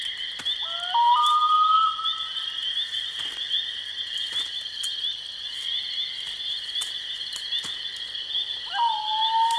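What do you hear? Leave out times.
Night chorus of frogs and insects, a steady high trilling.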